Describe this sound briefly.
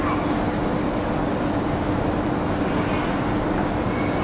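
Evening insect chorus: crickets trilling steadily at a high pitch, over a steady low hum and faint town background noise.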